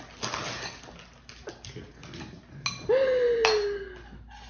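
Metal spoon scraping and clinking against a stoneware bowl as a toddler scoops out the last of her food. About three seconds in, a child's voice makes one long note that falls slowly in pitch.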